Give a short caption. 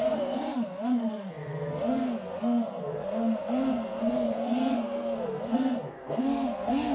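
FPV racing quadcopter's motors and propellers whining, the pitch swooping up and down constantly with the throttle.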